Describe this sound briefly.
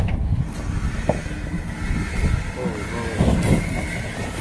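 Ford F-150 Lightning electric pickup crawling along an off-road dirt trail with low, steady tyre and cabin noise.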